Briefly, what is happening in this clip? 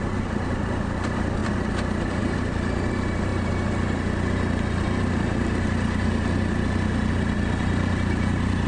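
Triumph Daytona 675R three-cylinder engine running on the move, its note stepping up and down in pitch.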